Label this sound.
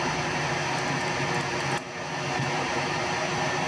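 lathe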